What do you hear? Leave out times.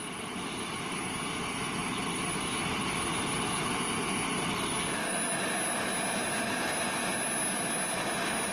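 Small model jet turbine, a JetsMunt VT80, running on the ground with a steady rush and a thin high whine.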